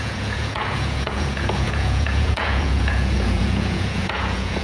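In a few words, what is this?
carving chisel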